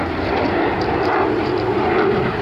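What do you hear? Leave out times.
Jet noise from a US F-16 fighter's single engine in flight at a distance: a steady loud rumble that swells and eases slightly.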